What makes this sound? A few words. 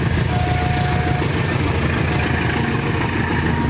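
train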